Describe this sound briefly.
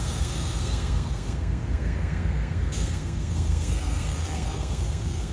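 Pressure washer working, a steady low rumble under a high hiss of spray.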